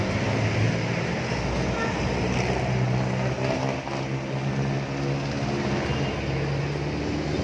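Jeepney's diesel engine running close by with a steady low hum, over the noise of street traffic.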